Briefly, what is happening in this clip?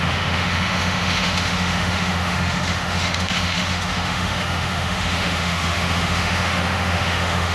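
Tractor diesel engine running under load, driving a tractor-mounted mulcher through dry brush. The engine's low drone shifts pitch up and down several times over the steady rush of the mulcher.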